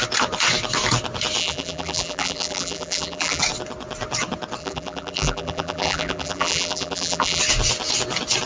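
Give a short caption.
Trading cards being handled: faint, scattered scratches, slides and light taps as cards are flicked through a stack and set down on a table.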